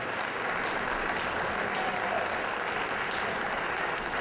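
Audience applauding, a steady run of clapping from many hands.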